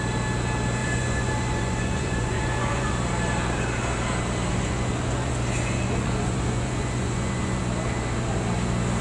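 Steady low machinery hum with a few faint, steady high-pitched whines over it, from container terminal machinery while a gantry crane lowers a container.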